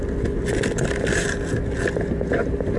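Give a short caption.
Rummaging through a car's seat area: scattered clicks, knocks and rustles of items being moved and handled, over a steady vehicle hum.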